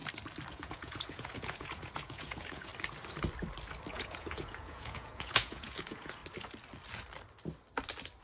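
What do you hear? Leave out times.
Rubber-gloved hands squishing and kneading a wet paste of Ajax powder cleanser in a glass bowl: soft wet squelching and crackling.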